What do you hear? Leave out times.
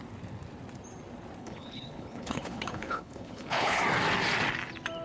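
Bicycle ridden over a dirt track, with scattered clicks and rattles.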